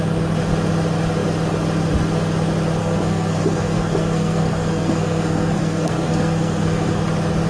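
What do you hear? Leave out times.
Microwave oven running at full power, a steady electrical hum with its fan, the magnetron fed through a 1.08 µF high-voltage capacitor and drawing 6 amps from the mains.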